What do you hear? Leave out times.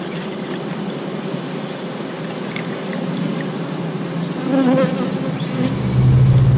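Honeybees buzzing steadily around an open hive while sugar syrup is poured from a jug into the hive's feeder.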